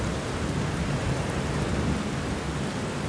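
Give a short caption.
Steady rain with low rumbles of thunder rolling in several times.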